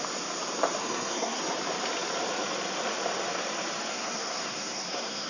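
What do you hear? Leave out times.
Steady outdoor hiss of insects droning without a break.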